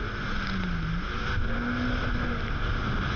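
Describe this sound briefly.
Jet ski engine running at speed across choppy sea.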